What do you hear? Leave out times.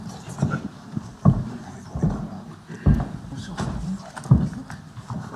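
Several dull thumps and knocks from people walking on a stage and sitting down in armchairs, under faint murmured voices.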